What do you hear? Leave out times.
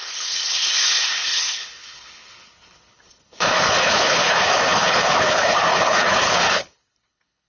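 Handheld soldering torch burning steadily as it heats a copper fitting to sweat a solder joint.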